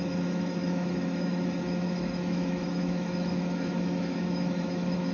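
Steady hum of gas turbine plant machinery, with a strong low drone and several higher steady tones over a wide hiss. It cuts off abruptly with a click near the end.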